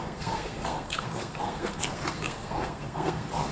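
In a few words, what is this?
chewing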